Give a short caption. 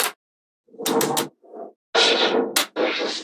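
Small magnetic balls clicking sharply as rows of balls snap onto one another, with stretches of dense rattling clicks as a slab of balls is pressed and settled into place.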